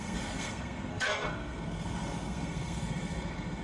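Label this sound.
hammer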